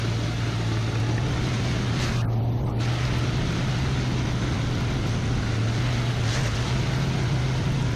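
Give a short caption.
Side-by-side UTV's engine running steadily while driving, under a steady rushing noise of wind and tyres.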